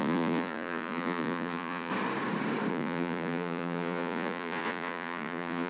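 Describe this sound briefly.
Street traffic noise: a steady hum of passing cars.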